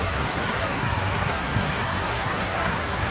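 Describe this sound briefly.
Shallow creek water flowing steadily over and around rocks, an even rush with no change.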